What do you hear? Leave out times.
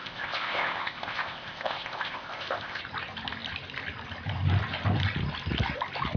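Water splashing and churning as pond-raised catfish break the surface of a concrete pond.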